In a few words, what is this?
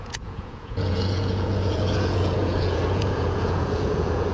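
mechanical drone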